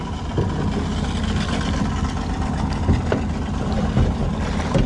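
Crab pot hauled hand over hand on its wet rope alongside a small aluminium boat, water running off the rope and pot as it comes up, with a few short knocks, the sharpest about five seconds in. Underneath is a steady low rumble.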